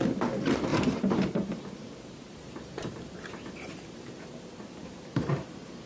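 Kitchen knife cutting the leg joint of a raw whole chicken on a plastic cutting board: a quick run of small cutting and tearing sounds for about two seconds, then quieter handling with a single knock near the end.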